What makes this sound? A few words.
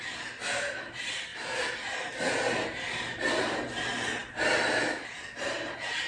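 breathing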